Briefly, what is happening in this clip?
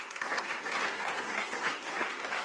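Crowd applauding.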